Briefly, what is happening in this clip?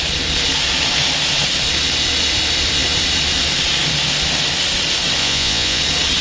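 Belt grinder running with a steel knife blade held against its abrasive belt, grinding the bevel: a steady, even hiss over a low motor hum.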